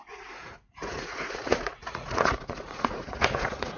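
Cardboard box flaps and paper flyers rustling and crinkling as things are pulled out of the box by hand, with scattered sharp crackles. The sound breaks off briefly about a second in.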